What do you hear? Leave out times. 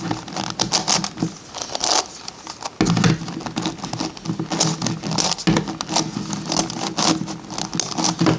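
Plastic clicking and rattling of an MF8 Gigaminx, a dodecahedral twisty puzzle, as its faces are turned quickly by hand.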